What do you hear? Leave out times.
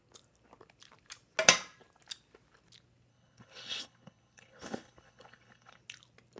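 Close-miked chewing of baked mussels topped with mayonnaise and flying fish roe: wet mouth clicks and the roe crunching.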